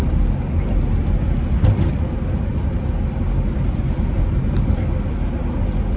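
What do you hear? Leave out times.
Road and tyre noise of a car driving at highway speed, heard from inside the cabin: a steady low rumble with no let-up, marked by a few faint clicks.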